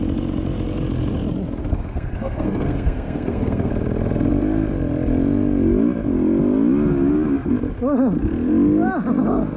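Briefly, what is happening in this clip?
Dirt bike engine ridden on a trail, its pitch rising and falling as the throttle is worked.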